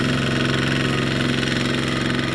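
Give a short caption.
Single-cylinder diesel engine of a two-wheel hand tractor running steadily while pulling a loaded trailer.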